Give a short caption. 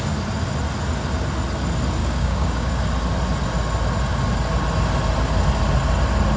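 CSX ET44AH diesel-electric locomotive, with its GE twelve-cylinder GEVO engine, approaching slowly at the head of a freight train. It makes a steady low rumble with a hum, growing louder as it draws near.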